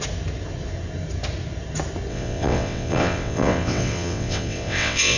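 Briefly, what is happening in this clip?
Sharp metallic knocks from a three-jaw gear puller being cranked tight with a wrench on a tractor's cast flywheel.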